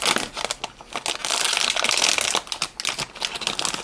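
A metallic foil blind bag crinkling and crackling as hands squeeze and pull it open, in dense, irregular crackles.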